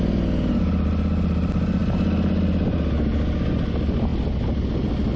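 Aprilia Tuareg 660's parallel-twin engine running steadily.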